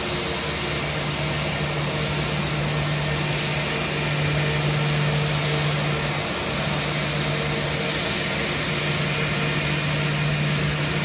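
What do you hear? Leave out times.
Airbus A319 jet engines at idle thrust as the airliner taxis in.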